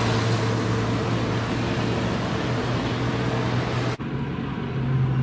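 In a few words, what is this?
diesel engine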